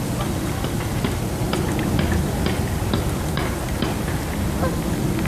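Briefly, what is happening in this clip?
Footsteps on a gravel path.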